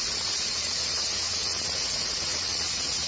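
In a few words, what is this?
power ratchet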